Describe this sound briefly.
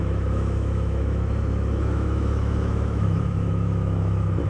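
Royal Enfield Interceptor 650's parallel-twin engine running through a loud aftermarket Gursewak exhaust while riding in traffic. It runs steadily.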